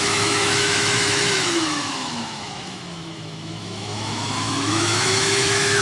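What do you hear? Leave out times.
Henry vacuum cleaner motor running.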